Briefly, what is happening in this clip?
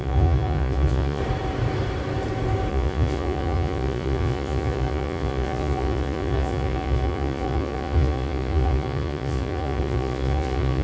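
Lille VAL driverless rubber-tyred metro train pulling away.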